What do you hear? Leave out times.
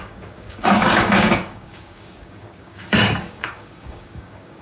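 Metal pan supports of a glass-topped gas hob being lifted and set back down, a series of about seven clattering knocks, some sharp and some longer.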